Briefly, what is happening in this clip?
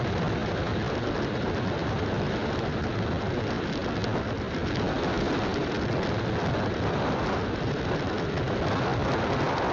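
Steady rush of wind and road noise from a moving motorcycle, picked up by a camera mounted on the bike.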